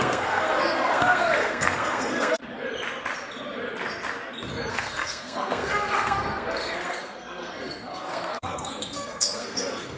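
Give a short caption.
A basketball bouncing on a gym's hardwood floor, with spectators' voices and shouts echoing around the hall.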